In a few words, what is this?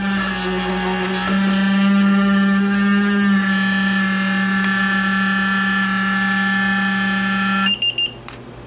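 gimbal motor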